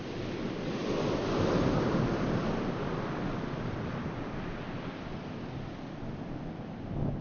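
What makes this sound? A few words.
ocean waves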